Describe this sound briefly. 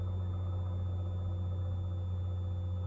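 Cessna 182's piston engine and propeller droning steadily, heard from the cockpit on short final for landing.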